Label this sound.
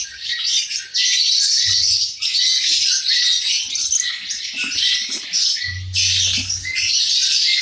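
lovebird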